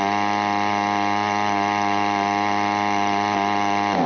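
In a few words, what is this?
model airplane engine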